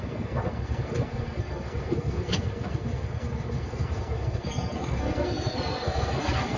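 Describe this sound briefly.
Steady low machinery drone.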